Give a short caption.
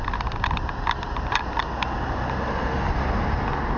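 Riding a bicycle along a city bike lane beside car traffic: steady rumble and road noise.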